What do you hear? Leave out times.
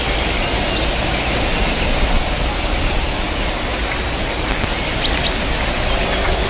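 Steady, loud rush of wind with a deep rumble buffeting the microphone. Faint, short, high chirps of small birds come now and then through the noise.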